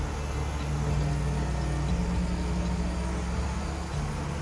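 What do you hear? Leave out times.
Crawler bulldozer's diesel engine running as the dozer pushes mud and rubble with its blade; the engine note steps up and down a few times.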